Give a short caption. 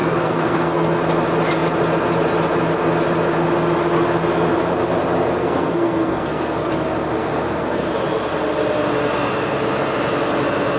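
Tractor engine running steadily, heard from inside the cab.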